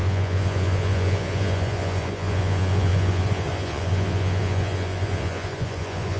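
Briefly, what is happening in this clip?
A 2001 Dodge Ram 1500's 3.9-litre V6 petrol engine idling with a steady low hum.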